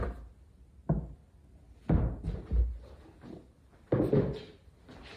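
A plastic tracing frame being picked up and set down on a wooden workbench: about five knocks and thunks, roughly a second apart.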